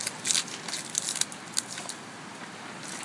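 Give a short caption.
Groundhog chewing and biting into lettuce leaves: many small, irregular crunches over a faint steady hiss.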